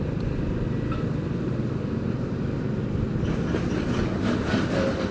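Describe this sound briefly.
Motorcycle engine running steadily while riding in traffic, with road noise.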